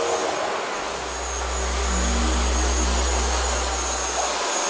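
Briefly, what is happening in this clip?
Small quadcopter drone's propellers buzzing steadily as it hovers and flies close by.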